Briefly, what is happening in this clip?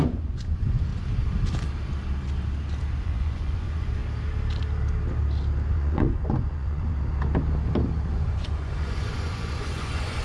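BMW Z4 2.5i's 2.5-litre inline-six idling steadily.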